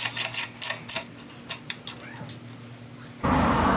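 Hand ratchet wrench clicking quickly, about five or six clicks a second, as a bolt is run into the forward-control mounting plate, then a few scattered clicks. A steady low hiss comes in near the end.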